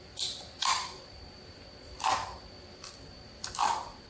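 Clear slime being squeezed and kneaded by hand in a bowl, giving four short, sharp wet pops and clicks as trapped air escapes. They come irregularly, a second or so apart, the second one the loudest.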